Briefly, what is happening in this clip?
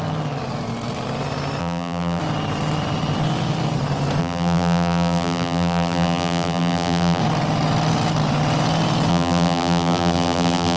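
Top alcohol dragster's engine idling.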